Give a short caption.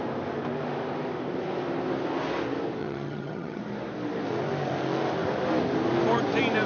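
Engines of several dirt-track race cars running at racing speed around the oval, heard as a steady drone.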